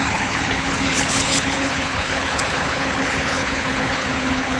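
Steady hum of an idling vehicle engine, a constant low drone over even background noise.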